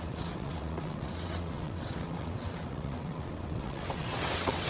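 Scissors snipping through a wetsuit's neoprene along the knee-panel seam, cutting away the old knee pad, in a string of short, crisp rasping cuts. Near the end the neoprene rustles as the suit is handled. A steady low hum runs underneath.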